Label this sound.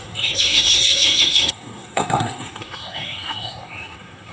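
bird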